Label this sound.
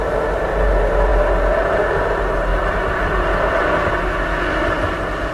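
space shuttle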